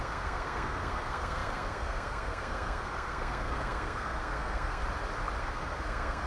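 River water rushing over a rocky riffle: a steady hiss, with a low rumble of wind on the microphone underneath.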